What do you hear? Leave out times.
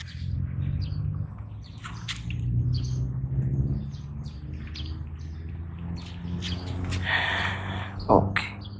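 Small birds chirping again and again in short, scattered calls over a low steady hum.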